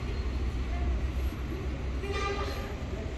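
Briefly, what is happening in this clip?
Tabby cat meowing a few times, asking for food, over a steady low rumble of city traffic.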